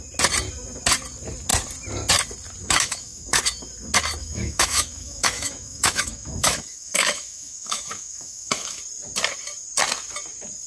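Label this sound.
hoe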